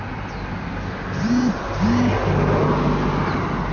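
A motor vehicle's engine revving up and back down twice in quick succession, then running steadily.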